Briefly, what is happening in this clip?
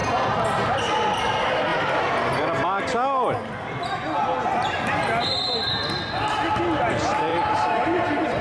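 Basketball game in a large gym: a ball bouncing on the hardwood court amid continuous, unintelligible chatter and shouts from players and spectators.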